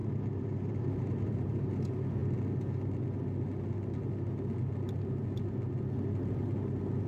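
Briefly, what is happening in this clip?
Steady drone of an ATR 42-500's twin turboprop engines and six-blade propellers in flight, heard inside the passenger cabin, with a strong low hum.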